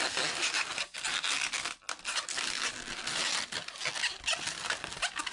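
Inflated latex modelling balloons (260Q) squeaking and rubbing against each other as they are twisted and worked together by hand, a busy, continuous run of short rubbing sounds.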